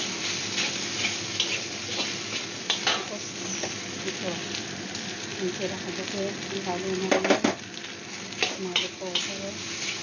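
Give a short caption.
Fried rice sizzling in a hot wok while a spatula stirs and tosses it, with frequent short scrapes of the spatula on the pan.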